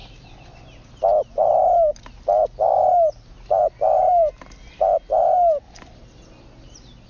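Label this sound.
dove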